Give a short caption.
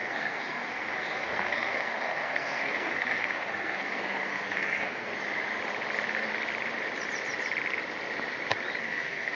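A steady, high-pitched chorus of calling animals.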